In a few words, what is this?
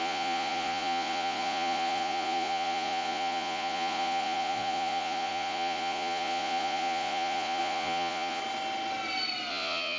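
lathe spindle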